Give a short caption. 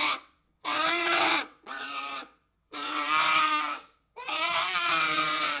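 Bear cub bawling.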